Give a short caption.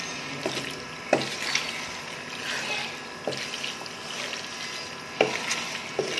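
A wooden spatula stirring and turning sauced macaroni in a metal pan.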